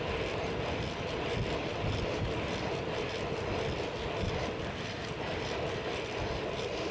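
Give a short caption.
Steady rush of wind over the microphone with bicycle tyre and road noise from riding at speed, the low end buffeting unevenly.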